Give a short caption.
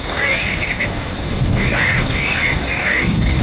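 Frogs croaking in short pulsed calls over the steady hiss of falling rain.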